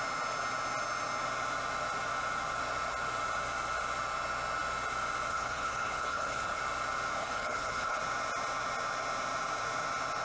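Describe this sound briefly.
Handheld embossing heat gun running steadily, its fan blowing with a steady high whine as it melts embossing powder.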